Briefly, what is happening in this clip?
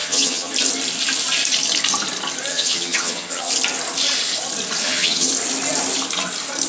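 Water from a kitchen faucet's pull-down sprayer running steadily into a stainless steel sink and over a bathing puppy, splashing, with a few louder splashes along the way.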